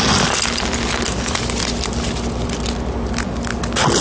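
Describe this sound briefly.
Close-up crunching of crispy, crumb-coated fried chicken being bitten and chewed: three crunch bursts.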